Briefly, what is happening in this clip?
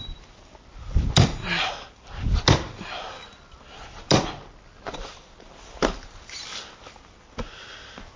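Axe chopping into the roots of a birch stump in the ground: seven hard strikes at an even pace.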